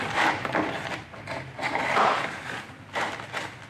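Small paint roller worked over a metal fender panel and through a paint tray, giving several soft, uneven rubbing strokes.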